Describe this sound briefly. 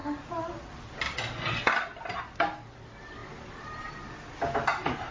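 Yeast-dough beignets deep-frying in a pan of oil, sizzling steadily.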